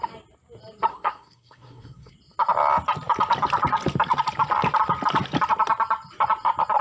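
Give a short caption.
Frogs croaking in rapid pulsed calls: a few short bursts.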